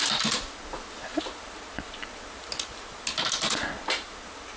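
Computer keyboard and mouse clicking in short clusters of taps. There is a quick run near the start, a single click about two seconds in, and a busier run of taps a little after three seconds.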